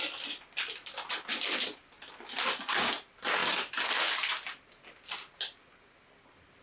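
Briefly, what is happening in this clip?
Clear plastic piping bag full of whipped cream crinkling and rustling as it is handled, squeezed and twisted.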